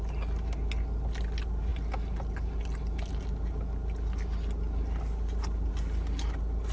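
Close-up chewing and biting of pizza, with many short wet mouth clicks and smacks, over a steady low hum.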